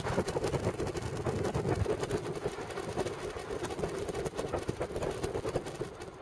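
Steady engine and tyre noise of a car moving at road speed, heard from inside the car as an even, low rumble.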